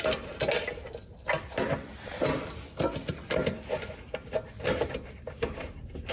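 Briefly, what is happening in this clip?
Irregular clicks and light knocks of hands handling parts and wiring in a motorcycle's side compartment.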